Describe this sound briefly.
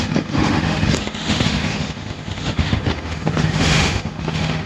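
Irregular crackling and clicking over a steady low hum.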